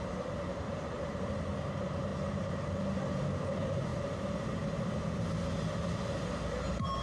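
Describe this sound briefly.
Steady low rumble of distant city traffic with a faint steady hum.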